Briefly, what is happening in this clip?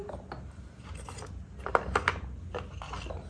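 Pieces of slate clicking and clacking against each other and a plastic tub as they are set in by hand.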